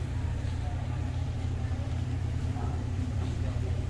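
Steady low hum of a hibachi griddle's exhaust hood fan, with faint room chatter.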